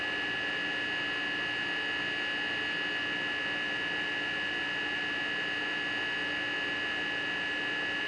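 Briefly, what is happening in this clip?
Steady, unchanging machinery hum with a high whine over it.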